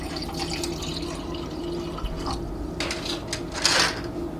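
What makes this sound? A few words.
pouring water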